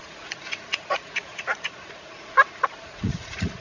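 Rooster being held in the hand, giving a run of short squawks and clucks. Two dull thumps follow near the end.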